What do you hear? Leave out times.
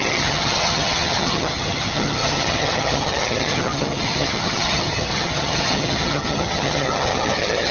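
JR Freight electric locomotive and container train going by: a steady whine grows louder as it approaches.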